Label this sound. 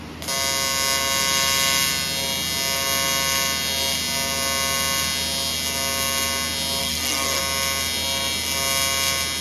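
welding arc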